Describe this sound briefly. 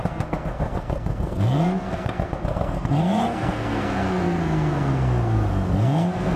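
BMW M135i's turbocharged straight-six revved again and again while the car stands still, each blip rising quickly and falling away more slowly, with pops and crackles from the exhaust as the revs drop, echoing inside a tunnel.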